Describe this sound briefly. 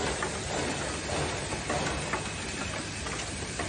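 Automatic soft-close hinge assembly machine running: a steady mechanical hum and hiss of compressed air, broken by frequent irregular clacks as its pneumatic cylinders stroke and the parts index.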